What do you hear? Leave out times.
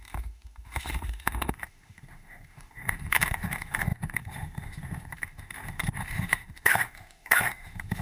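Wind and handling noise on a body-worn action camera as an airsoft player moves about.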